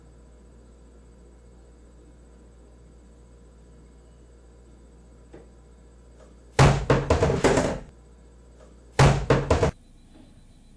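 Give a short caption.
Steady low hum.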